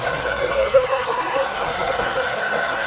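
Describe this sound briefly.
Badlands ZXR 12,000 lb electric winch reeling in its wire rope under heavy load, dragging the Jeep as dead weight.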